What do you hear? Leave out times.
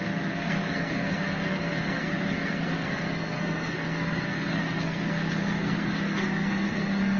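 A vehicle engine idling steadily.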